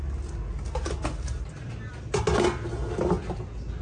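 Clicks and knocks of cookware being handled, loudest in a short clatter about two and a half seconds in.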